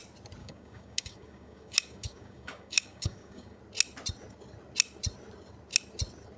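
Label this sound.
scissors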